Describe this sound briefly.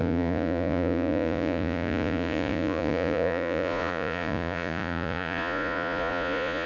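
Ford XD Falcon burnout car's engine held at high revs during a burnout, the revs repeatedly dipping and climbing back, over the squeal of its spinning rear tyres.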